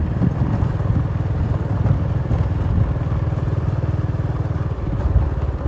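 Motorcycle engine running steadily as it rides along a gravel road, a low, even throb.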